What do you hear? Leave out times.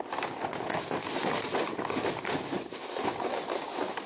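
A thin plastic carrier bag and a plastic blister-packed toy card crinkling and rustling as the card is pushed into the bag: dense, irregular crackles.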